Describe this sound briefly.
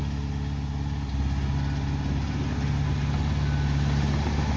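Diesel engine of heavy construction machinery running steadily, a deep continuous hum.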